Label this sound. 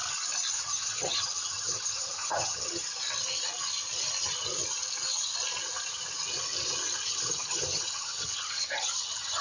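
water tap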